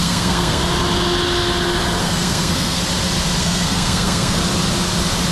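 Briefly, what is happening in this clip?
Heller CP 6000 five-axis machining center finish-milling a pump housing with a ball end mill in synchronous 5-axis motion: a steady, even hiss of cutting over a constant low machine hum with a fixed tone.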